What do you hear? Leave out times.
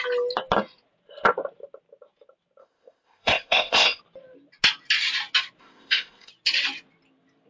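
Kitchen utensils handled at a stone grinding slab: a run of sharp clinks and knocks, a few of them loud, with brief scraping sounds in between.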